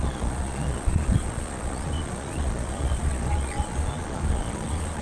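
Soft footsteps of a man walking over grass and a dirt path, a steady plodding rhythm of low thuds.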